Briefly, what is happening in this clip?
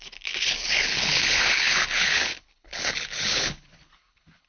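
Velcro hook-and-loop strips being peeled apart by hand: a run of short, quick rips.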